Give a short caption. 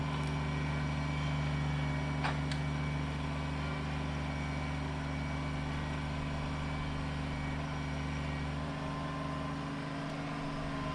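Kubota BX23S compact tractor's three-cylinder diesel running steadily under load as its loader grapple pushes into a brush pile.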